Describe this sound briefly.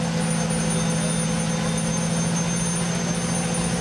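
A fire engine's diesel engine running at a steady fast idle to drive its pump, a loud, unchanging low drone.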